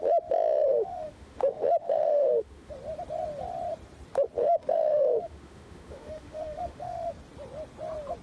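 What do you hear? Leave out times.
Spotted dove cooing over and over, in short broken phrases of rounded coo notes with brief gaps between them.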